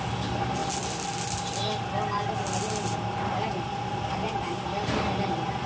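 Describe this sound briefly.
Electric arc welding on the rim of a sheet-iron pan: the arc crackles and hisses in short bursts, about three of them, over a steady hum.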